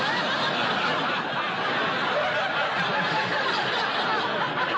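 Studio audience laughing loudly and steadily at a punchline, many voices at once.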